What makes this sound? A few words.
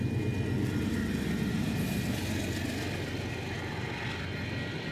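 freight train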